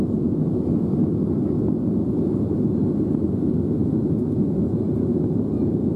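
Steady cabin noise inside a Boeing 737-800 climbing after takeoff: its CFM56-7B engines and the rushing air heard through the fuselage as a deep, even rumble with little treble.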